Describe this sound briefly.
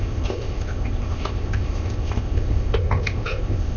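Steel ladle stirring a thin coconut-gravy curry in a clay pot: soft liquid swishing with scattered light clinks of the ladle against the pot, over a low steady hum.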